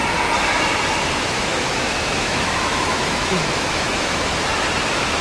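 Water park din: a steady rush of falling and splashing water, with faint distant voices in the background.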